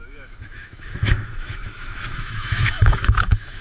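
Wind rumbling on the camera microphone, with a quick cluster of knocks and clatter near the end.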